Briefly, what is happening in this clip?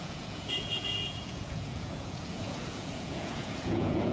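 Heavy rain pouring down on a street, with deep rumbles of thunder swelling several times.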